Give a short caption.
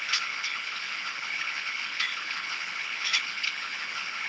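Brawa H0 V100 model diesel locomotive with onboard sound, running on model track: a steady thin hiss with no bass, broken by about a dozen irregular light clicks.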